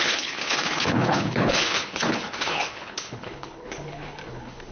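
Crinkling, crackling packaging being handled and pulled open by hands, loud for about three and a half seconds and then dying away.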